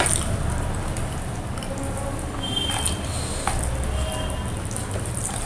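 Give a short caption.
Fingers squishing and mixing soft cooked rice with potato curry on a plastic plate: soft wet squelches, with a few sharp clicks.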